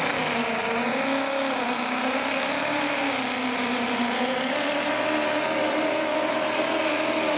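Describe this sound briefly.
Turbocharged diesel pickup engine at full throttle, pulling a weight-transfer sled. The revs hold high and steady.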